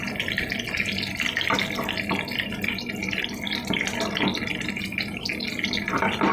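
Pot of water with fish cakes in it at a steady boil, bubbling with small pops. A louder knock or splash comes near the end, then the sound cuts off abruptly.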